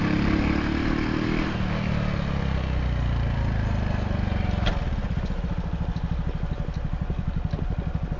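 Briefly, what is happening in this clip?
Honda Cross Cub's single-cylinder four-stroke engine on the move: its pitch rises briefly.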